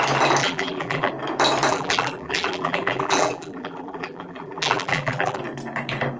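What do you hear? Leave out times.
Marbles rolling and clacking through a wooden Quadrilla marble run, knocking against the wooden blocks and chutes in a rapid, uneven run of clicks over a rolling rumble.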